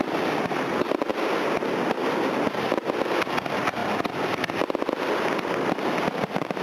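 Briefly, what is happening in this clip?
Aerial fireworks display in a continuous, dense barrage of bangs and crackles, shells bursting one on top of another without a break.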